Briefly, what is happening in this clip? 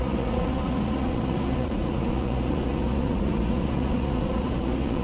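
John Deere self-propelled forage harvester working with its six-row maize header.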